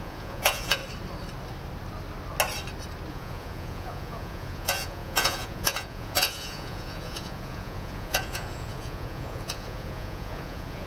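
Cutlery clinking and scraping against a plate while food is eaten: about a dozen short, sharp clicks scattered through, bunched together around five seconds in, over a steady low outdoor background.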